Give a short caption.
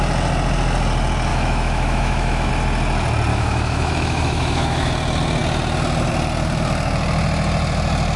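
Sonalika tractor's diesel engine running steadily and loud, at about idle.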